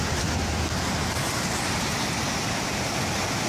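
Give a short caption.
Steady rushing noise of a creek in flash flood, fast brown floodwater running high, blended with road traffic.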